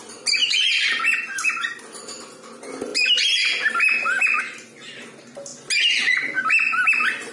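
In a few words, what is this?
cockatiel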